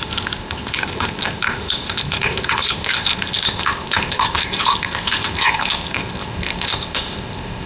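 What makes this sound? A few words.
whisk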